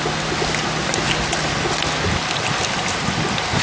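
Aquarium air pump bubbling air through a bucket of water: a steady bubbling hiss with a faint hum, and a few light ticks as crumbled worm castings drop into the water.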